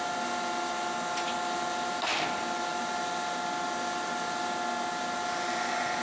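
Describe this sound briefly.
Keisei 3500 series electric train standing at the platform, its onboard equipment humming steadily with several fixed tones.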